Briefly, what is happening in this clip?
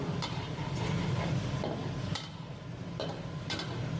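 Minced garlic sizzling in oil that is only just heating in a steel wok, stirred with a metal wok spatula that scrapes and clicks against the pan at irregular moments. A steady low hum runs underneath.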